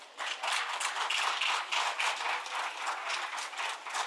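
Audience applauding, the clapping swelling about half a second in.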